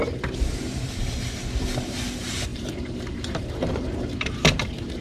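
A knife knocking on a cutting board a few times as fish is cut, the sharpest knock near the end, over a steady low rumble.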